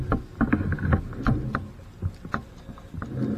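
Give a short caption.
Scattered knocks and clicks from the dirt bike being handled.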